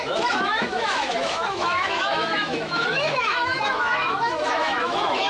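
Several children's voices chattering and calling out over one another, too overlapped to make out words.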